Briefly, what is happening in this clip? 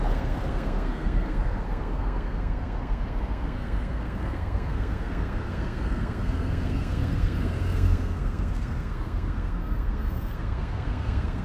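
Road traffic on a city street: cars driving past over a steady low rumble.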